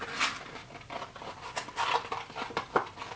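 MRE plastic and foil pouches crinkling and rustling as they are handled, in a quick, irregular string of crackles.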